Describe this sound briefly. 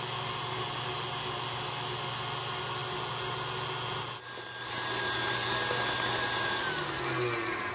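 KitchenAid Classic stand mixer's motor running steadily, its wire whip beating heavy cream.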